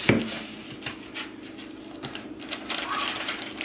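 A roll of parchment paper being pushed into a plastic wrap-organizer box: one sharp knock about a quarter second in, then quick light rustling and ticking as the paper is worked into the slot.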